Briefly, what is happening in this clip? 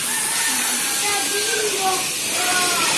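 Water spraying from a garden hose nozzle onto a car's radiator and air-conditioning condenser fins, a steady hiss.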